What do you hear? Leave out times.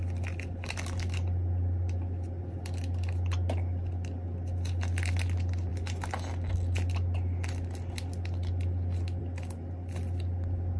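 Foil retort pouch of beef curry crinkling and crackling in the hands as it is squeezed and crumpled to push the curry out, in a string of short crackles, over a steady low hum.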